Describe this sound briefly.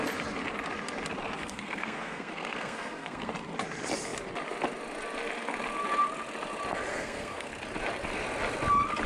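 Electric mountain bike ridden down a trail: a steady rush of tyre and wind noise with the bike rattling over the ground. A few short high squeals cut through.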